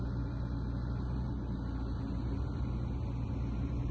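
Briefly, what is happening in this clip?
Heavy diesel engine of an earth-moving machine (bulldozer or dump truck) running steadily.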